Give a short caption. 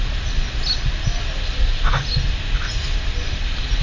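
Outdoor ambience.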